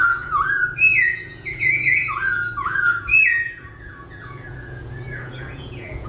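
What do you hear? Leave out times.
Laughingthrush singing, switching constantly between phrases: whistled notes and glides, rapid chatter and harsher calls.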